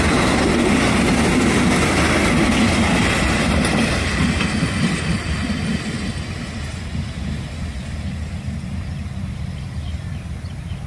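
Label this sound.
train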